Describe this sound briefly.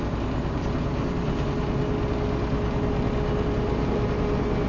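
Claas combine harvester's diesel engine running steadily at low revs, with a steady whine over the engine note, as the machine creeps up onto a low-loader trailer.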